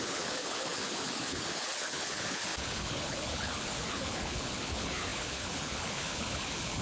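Waterfall pouring down a rock face into a pool: a steady, even rush of falling water.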